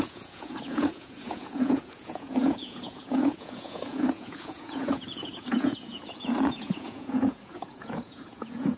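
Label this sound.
horse chewing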